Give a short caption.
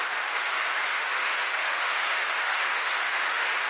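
A large standing audience applauding, dense and steady clapping that keeps an even level throughout.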